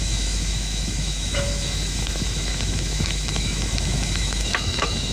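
Campfire wood burning, crackling with scattered sharp pops, two louder ones close together about four and a half seconds in.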